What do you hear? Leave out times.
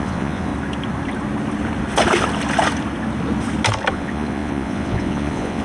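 Landing net and fishing tackle being handled.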